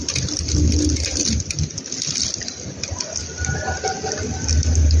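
Outdoor background noise: low rumbles that swell and fade twice, with scattered light clicks and a faint thin high tone about three and a half seconds in.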